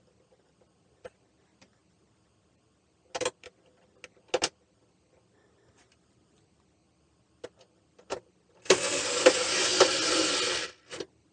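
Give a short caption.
Electric screwdriver driving Phillips screws into a slow cooker's housing, its motor running in three steady spells.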